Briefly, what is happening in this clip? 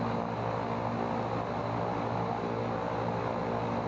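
Il-14's right-hand Shvetsov ASh-82T twin-row radial engine running steadily on a ground run-up, propeller turning, during a check of the engine's mixture regulator.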